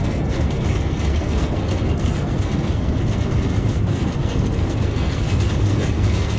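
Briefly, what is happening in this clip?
Narrow-gauge train running steadily, heard from an open-top wagon: a continuous low rumble.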